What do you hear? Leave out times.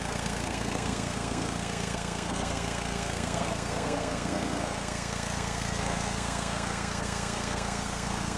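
Pressure washer running steadily, a small engine droning under the hiss of the water jet striking a fiberglass hull.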